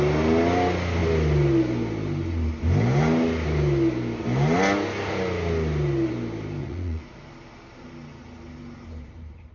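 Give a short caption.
2020 Nissan Frontier's 3.8-litre V6 through its factory exhaust, heard at the tailpipe.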